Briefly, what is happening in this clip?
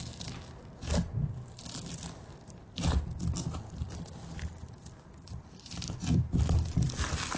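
Fingers pressing, poking and squishing a fluffy slime topped with tiny red beads: crackling, crunching and sticky squelches in irregular bursts.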